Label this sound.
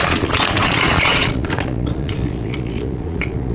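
plastic bag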